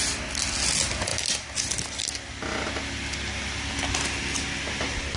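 Rustling and light clicks of thin vinyl stencil pieces being peeled from their backing and handled, in the first two and a half seconds or so, then only faint room tone.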